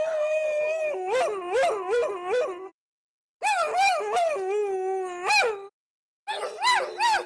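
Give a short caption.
A dog howling in three long phrases with short breaks between them, the pitch sliding and wavering up and down.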